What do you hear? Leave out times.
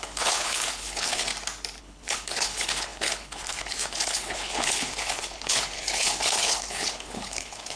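Baking parchment paper crinkling and rustling as it is pressed into a loaf pan.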